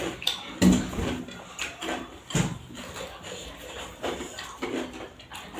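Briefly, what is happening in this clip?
Close eating sounds: chewing and lip-smacking with a full mouth.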